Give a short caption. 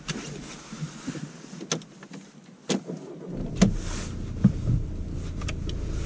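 A car door swings open and the driver climbs in; wind buffets the microphone.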